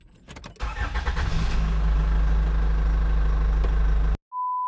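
A car engine starting: a brief ticking start, then it catches about a second in and runs at a steady idle before cutting off abruptly. A short steady beep follows near the end.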